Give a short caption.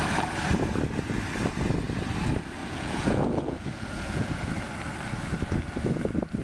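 1993 Chevrolet C/K 3500 pickup's 6.5-litre V8 diesel engine running, with a steady low pulsing.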